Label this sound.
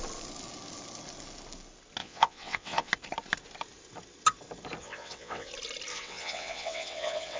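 frying food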